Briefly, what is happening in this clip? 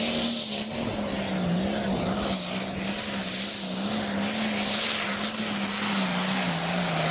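International 1466 pulling tractor running at full throttle down the track under sled load.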